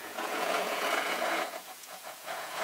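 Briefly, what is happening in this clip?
Plastic toy pieces scraping against each other as they are slid by hand.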